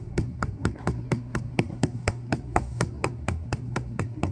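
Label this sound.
bristle brush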